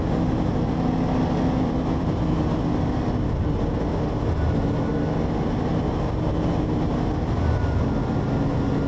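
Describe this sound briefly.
Motorcycle engine running steadily at highway cruising speed, with wind and road noise over it.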